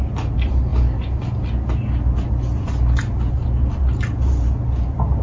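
Close-miked chewing and mouth sounds of a person eating, small wet clicks scattered over a steady low hum. There is a sharp knock right at the start as a hand meets a wooden bowl on the table.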